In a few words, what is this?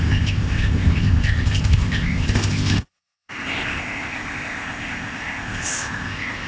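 bus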